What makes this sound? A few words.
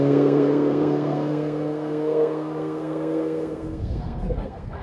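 car engine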